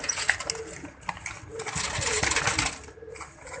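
Caged domestic pigeons: faint low cooing mixed with scattered light clicks and rustling as the birds shift about.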